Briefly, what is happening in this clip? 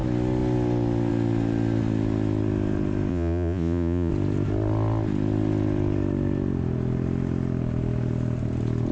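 Apollo RFZ 125cc pit bike's single-cylinder four-stroke engine running at speed, its pitch dipping and rising several times as the throttle and gears change.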